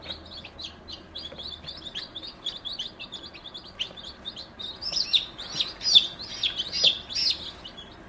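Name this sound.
chick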